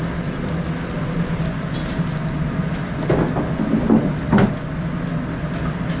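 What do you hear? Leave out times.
Kitchen work over a steady low machine hum: scattered clicks, knocks and clatter of utensils and dishes being handled.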